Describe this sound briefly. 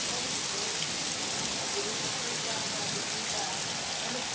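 Heavy rain pouring down steadily, an even, unbroken hiss.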